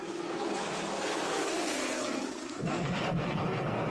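Propeller airplane engine droning overhead, its pitch falling as it passes; about three seconds in a deeper, louder drone takes over.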